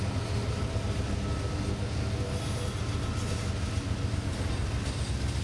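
Iowa Interstate freight train's lead diesel locomotives passing close by, their engines running loud and steady over the noise of wheels on the rails. The first freight cars start to roll past near the end.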